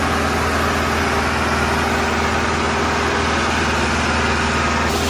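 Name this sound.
tractor engine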